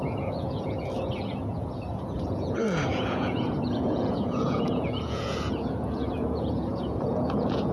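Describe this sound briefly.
Outdoor background noise with scattered faint bird chirps.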